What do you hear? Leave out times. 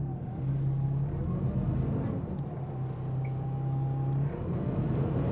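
Alexander Dennis Enviro 400 double-decker bus with a Voith automatic gearbox, heard from inside the passenger saloon.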